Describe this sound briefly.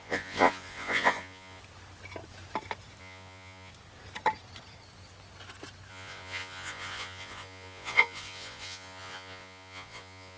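Dry wooden sticks and small logs being handled on a log shelf, knocking and clattering together in irregular sharp knocks.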